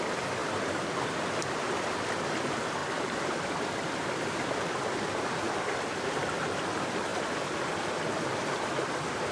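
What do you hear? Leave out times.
Steady rush of flowing stream water.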